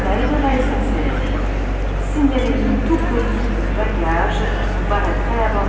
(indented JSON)
{
  "title": "Belsunce, Marseille, France - Gare Saint Charles - Jérome Noirot from SATIS",
  "date": "2012-02-27 18:00:00",
  "description": "Départs et arrivées des trains, voyageurs annonces...\nIntérieur et extérieur de la gare",
  "latitude": "43.30",
  "longitude": "5.38",
  "altitude": "53",
  "timezone": "Europe/Paris"
}